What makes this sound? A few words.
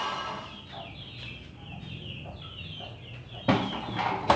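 circular saw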